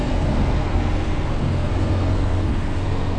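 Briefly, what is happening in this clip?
BMW E81 track car's N54 twin-turbo straight-six, heard from inside the cabin on a track lap.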